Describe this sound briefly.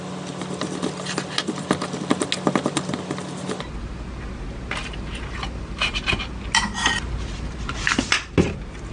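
Kitchen handling sounds: ceramic plates and a wooden bowl knocked and set down on a counter, with scattered sharp clinks. A spoon mixes rice and chives in a wooden bowl, making quick small ticks and scrapes.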